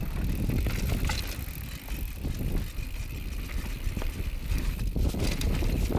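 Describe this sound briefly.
Downhill mountain bike descending a loose gravel and stone singletrack: tyres rumbling and crunching over the trail, with scattered knocks and rattles from the bike over bumps, and wind buffeting the camera microphone.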